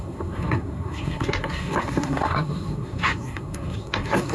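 Pages of a ring-bound photobook turned by hand: soft paper rustles and several light clicks and taps.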